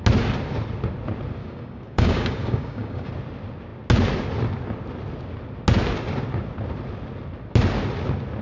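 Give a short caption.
Daytime fireworks.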